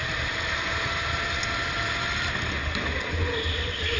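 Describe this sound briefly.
Electric go-kart motor whining, the pitch rising and falling as the kart speeds up and slows through the corners, over a steady rush of tyre and air noise heard from on board.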